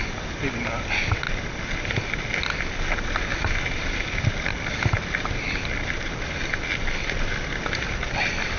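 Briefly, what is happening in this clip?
Salsa Bucksaw fat-tire full-suspension mountain bike rolling along a dirt trail: tyre noise on the ground with frequent small knocks and rattles from bumps. A steady high-pitched buzz runs underneath.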